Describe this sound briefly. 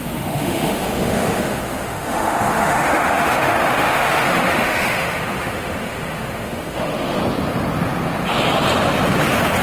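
Ocean surf breaking on a beach.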